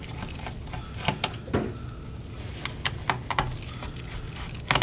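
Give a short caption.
Small metallic clicks and taps from a Phillips screwdriver working the screws of a laptop's 2.5-inch hard-drive bracket. The clicks come in scattered clusters.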